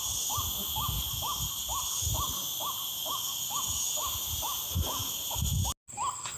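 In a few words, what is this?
waterhen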